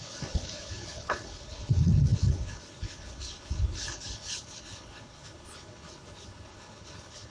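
Paintbrush brushing polish onto a hardwood stool's legs, a soft rubbing of bristles on wood, with a short cluster of low knocks against the wood about two seconds in.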